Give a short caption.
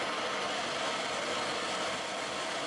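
Gas blowtorch running with a steady roar, heating a rusted, seized leaf-spring hanger.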